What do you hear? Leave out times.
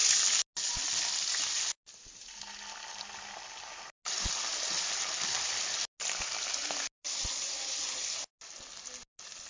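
Food frying in hot oil in a non-stick kadai: a steady high sizzle.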